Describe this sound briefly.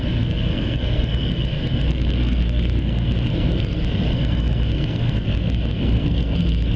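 Thames Clipper river catamaran's engines running, a steady low rumble with churning water from the wake.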